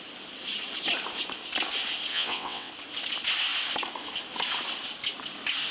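Tennis rally on a clay court: racket strikes on the ball and the players' shoes scuffing and sliding on the clay, as a run of irregular sharp clicks and scrapes starting about a second in.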